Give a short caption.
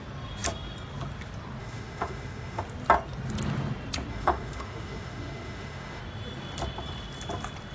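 Hands squishing raw chicken breast pieces through an oily spice marinade in a glass bowl: wet squelching with scattered light taps and clicks.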